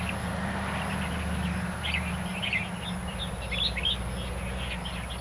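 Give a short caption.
Wild songbirds chirping in quick, scattered bursts, over a loud, steady low rumble and a thin, steady high whine.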